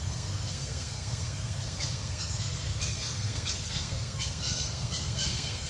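Short, high-pitched chirping and squeaking animal calls, a rapid string of them starting about one and a half seconds in, over a steady low rumble.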